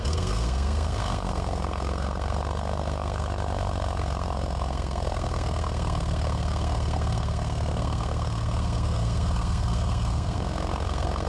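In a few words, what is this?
airplane engine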